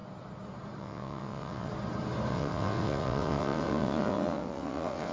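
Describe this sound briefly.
Three Class 66 diesel-electric locomotives run past at speed, coupled together as a light-engine move.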